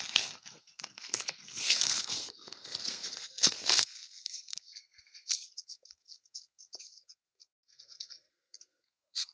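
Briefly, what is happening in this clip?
Olive-tree leaves and twigs rustling and crackling close to the microphone as the branches are handled during olive picking.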